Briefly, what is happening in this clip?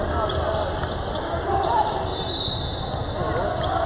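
A basketball being dribbled on a hardwood court during a game, with the overlapping chatter and calls of spectators and players echoing in a large gym.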